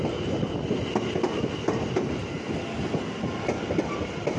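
London Overground Class 710 Aventra electric multiple unit running into the platform, its wheels clicking rapidly and irregularly over the rail joints. A steady high whine sounds over the rumble.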